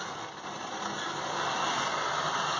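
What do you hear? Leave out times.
H0-scale model steam locomotive and coaches running on the track: the locomotive's motor and the wheels on the rails, getting louder as the train comes close.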